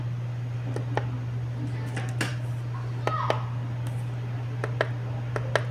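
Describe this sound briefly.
Push buttons on a CXY TC17 cordless tire inflator clicking as they are pressed one at a time to step through pressure presets and modes: a dozen or more sharp clicks at irregular intervals, with a quick run of clicks late on, over a steady low hum.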